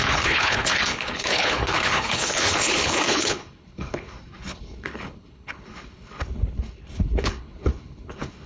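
Heat transfer vinyl being handled and peeled: a dense crinkly rustling and tearing of a plastic sheet for about three and a half seconds. After it come a few faint clicks and soft knocks.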